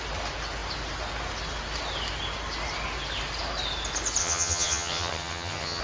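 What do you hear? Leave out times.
Birds chirping.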